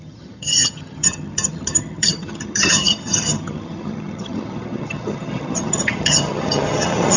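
Metal fork clinking and scraping against a glass bowl, a scattered series of short clinks as it picks at food.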